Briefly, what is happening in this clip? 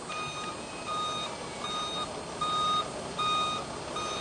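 Ambulance reversing alarm.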